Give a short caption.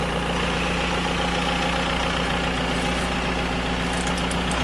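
BMW car engine idling steadily, its low note shifting a few times.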